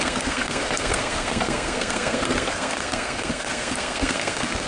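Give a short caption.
Steady rain on a window pane, with many small drop ticks throughout, over a low murmur of café chatter.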